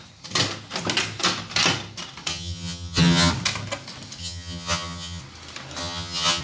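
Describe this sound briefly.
Plastic cabinet and speaker housing of a Philco micro system being handled on a workbench: irregular clicks, knocks and rattles of hard plastic and parts.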